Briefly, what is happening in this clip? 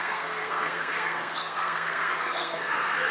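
Outdoor background: a low murmur of distant voices.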